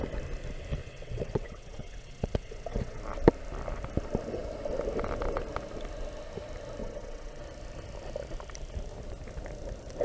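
Underwater sound picked up through a camera housing: a steady muffled rumble with bubbling that swells twice, and scattered sharp clicks and knocks, the loudest about three and a half seconds in.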